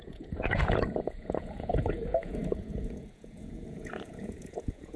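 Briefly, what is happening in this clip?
Muffled underwater water noise through a diving camera's housing.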